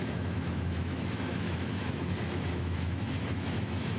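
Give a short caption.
Double-stack intermodal train's well cars rolling past at speed.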